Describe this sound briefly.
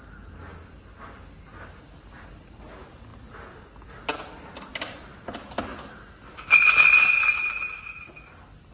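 A few light clicks.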